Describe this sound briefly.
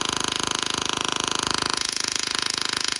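Tesla coil discharging with a steady electric buzz.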